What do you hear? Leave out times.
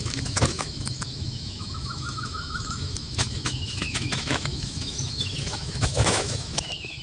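Dry-forest ambience: a steady high drone of insects.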